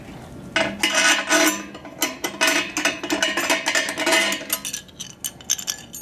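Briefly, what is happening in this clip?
Metal U-bolt, pole bracket, washer and nut clinking and rattling against a metal mounting bracket as they are fitted by hand, in four bursts of busy clatter with short pauses between.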